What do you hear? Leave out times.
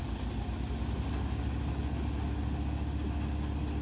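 Tractor-driven Dasmesh paddy thresher running steadily: the engine drone and the spinning threshing drum.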